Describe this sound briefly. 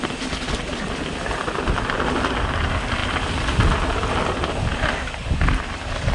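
Wind buffeting a GoPro on an Intense Recluse mountain bike riding fast down a gravel trail, with the tyres rolling over loose gravel and the bike rattling over bumps.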